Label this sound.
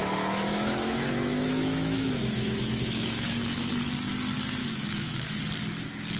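car engine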